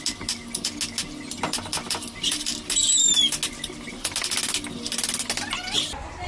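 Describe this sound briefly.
Sharp clicks and taps of hand work on a bicycle frame.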